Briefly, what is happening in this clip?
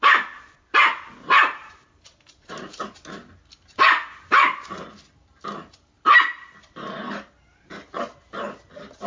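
A puppy barking at its own reflection in a mirror.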